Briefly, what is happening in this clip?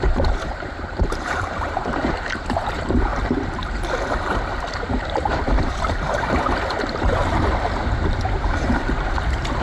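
River current rushing and lapping against the hull of an inflatable kayak, under a low rumble of wind on the microphone.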